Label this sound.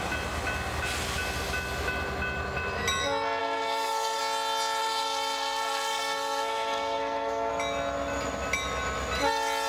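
locomotive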